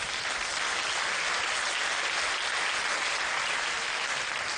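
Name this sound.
applause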